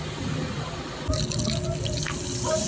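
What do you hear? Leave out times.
Freshly poured Coca-Cola fizzing over ice in a glass mug.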